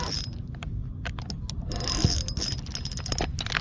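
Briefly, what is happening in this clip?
Fishing reel drag buzzing in several short spurts as a hooked fish pulls line off against it, over a low steady rumble.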